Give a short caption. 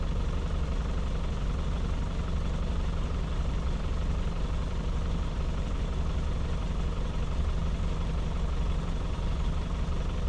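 Off-road vehicle's engine idling steadily while the vehicle stands still.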